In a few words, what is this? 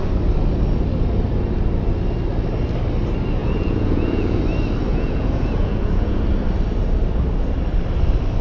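turboprop engine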